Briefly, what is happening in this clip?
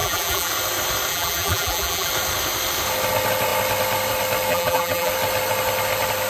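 Corded jigsaw running and sawing a small notch into a solid butcher-block slab, a steady saw noise throughout.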